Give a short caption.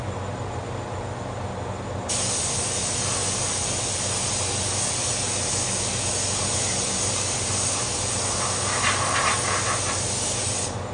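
Paint spray gun hissing as it sprays paint, in long stretches broken by short pauses as the trigger is let go.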